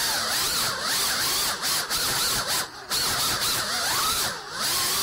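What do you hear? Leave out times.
GEPRC CineLog cinewhoop FPV drone in flight, heard from its onboard camera: the brushless motors and ducted propellers whine loudly, the pitch sliding up and down with the throttle. There are several brief drops in level along the way.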